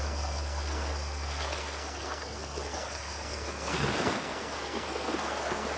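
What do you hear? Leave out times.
Sea water and wind on the microphone.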